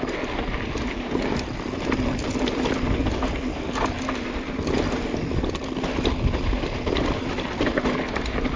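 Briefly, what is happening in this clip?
Mountain bike rolling down a rocky dirt trail: tyres crunching over dirt and stones, with continuous rattling and clicking from the bike and wind rumbling on the microphone.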